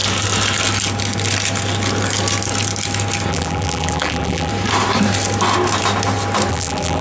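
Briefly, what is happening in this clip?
Rolling paper crinkling and rustling as fingers roll and twist a joint.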